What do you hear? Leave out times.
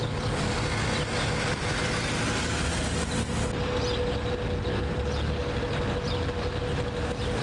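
Steady low rumble of idling truck engines and street noise, with a constant droning tone over it.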